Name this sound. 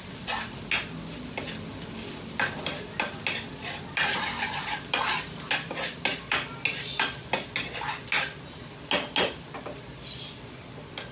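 spatula and pan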